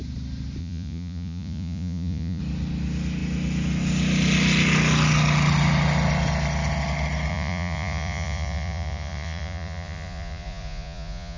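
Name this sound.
model airplane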